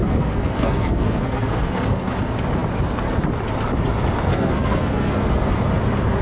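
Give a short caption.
Steady wind and road noise from a Jeep driving along a paved road.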